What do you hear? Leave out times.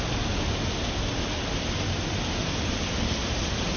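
The Pailón del Diablo waterfall, a big high fall in a river gorge, rushing steadily in a dense, even roar of falling water.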